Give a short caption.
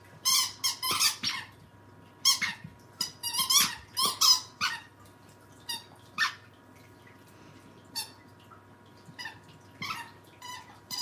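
A dog's squeaky toy squeaked over and over in short high-pitched bursts, sometimes one squeak, sometimes a quick run of several, with pauses between, as a Scottish Terrier puppy plays with it.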